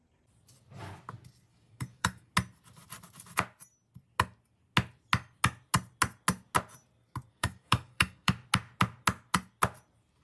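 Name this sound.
cleaver chopping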